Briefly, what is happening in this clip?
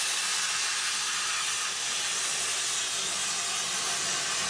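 Steam hissing steadily from the open cylinder drain cocks of GWR Saint class 4-6-0 steam locomotive No. 2999.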